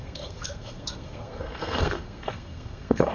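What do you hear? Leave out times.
A person chewing and eating khichdi by hand.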